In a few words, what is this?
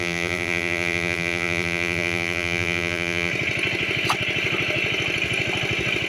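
engine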